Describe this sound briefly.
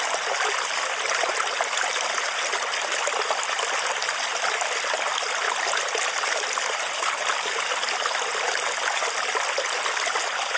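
Steady rain: a dense, even hiss of falling drops.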